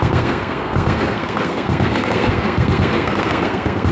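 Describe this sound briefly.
Massed automatic fire from many machine guns along a firing line: a dense, continuous, overlapping clatter of shots.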